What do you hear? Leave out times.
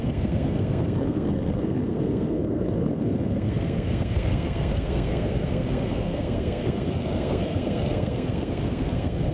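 Steady rush of wind and road noise on a motorcycle-mounted camera at about 140 km/h, with the Yamaha MT-09 Tracer's three-cylinder engine running underneath.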